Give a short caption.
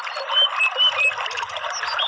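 Songbirds chirping in short whistled notes over a steady rush of running water.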